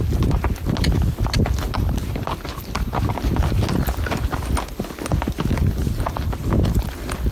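Tennessee Walking Horse's hooves clip-clopping on a rocky dirt trail at her flat walk, a steady, even run of strikes several times a second.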